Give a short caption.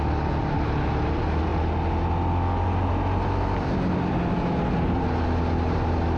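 Motor vehicle engine running steadily under way, its note slowly rising and falling several times as the revs change, over a constant road noise.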